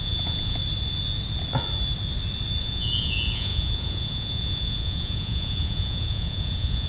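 Steady, high-pitched chorus of insects, several shrill tones running on without a break, with a faint short chirp about two and a half seconds in.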